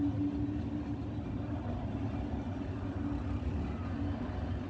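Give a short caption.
Passenger train's coaches rolling along the track past the platform and pulling away.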